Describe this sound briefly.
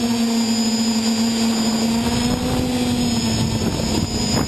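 VC-450 quadcopter's electric motors and propellers whining steadily, heard from the camera on its frame.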